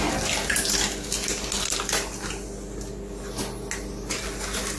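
Crinkling and rustling as a springform cake pan standing on baking paper is lifted out of an oven with cloth oven mitts. The crackles and light clicks come thickest in the first two seconds, with a few more near the end.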